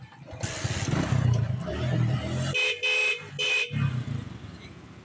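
A TVS motorcycle's engine starts about half a second in and keeps running, and its newly fitted electric horn gives three short blasts of steady pitch, the second and third a little longer than the first.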